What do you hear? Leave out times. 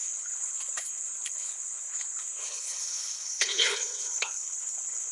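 Steady high-pitched insect chorus, its pitch shifting slightly a few times, with scattered light clicks of kitchenware.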